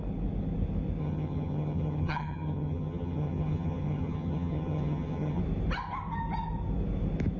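Small dog barking in short high-pitched bouts about every three seconds, over a steady low background hum. It is barking to call for its absent owner rather than aggressively, as the neighbour describes it.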